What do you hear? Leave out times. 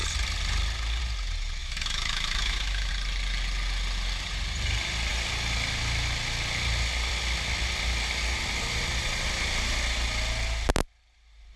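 Go-kart driven around an indoor track, heard from the driver's seat: a loud, steady deep rumble of the kart's motor and chassis against the microphone.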